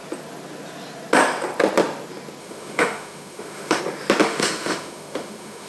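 Small plastic toys knocking and clacking against a plastic high-chair tray as a baby picks them up and sets them down: a string of sharp knocks, the loudest about a second in and a cluster of quicker ones a little past the middle.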